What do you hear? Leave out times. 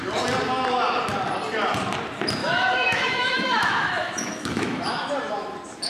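A basketball being dribbled on a hardwood gym floor during a youth game, amid a steady mix of spectators' and players' voices and shouts in the gym.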